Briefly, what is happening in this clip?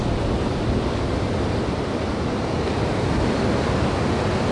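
Ocean surf breaking: a continuous rushing wash of waves and whitewater.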